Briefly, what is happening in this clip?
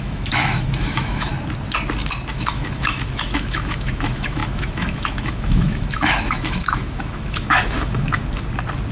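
Close-mic eating sounds from spicy seafood: wet chewing, sucking and lip smacks, with many short sharp clicks and a few longer slurps.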